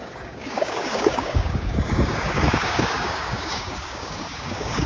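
Wind buffeting the microphone over the wash of surf on a beach, picking up about half a second in.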